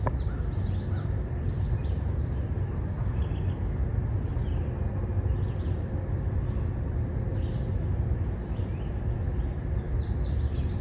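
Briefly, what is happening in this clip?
Steady low rumble of a car rolling slowly along a road, with birds calling outside.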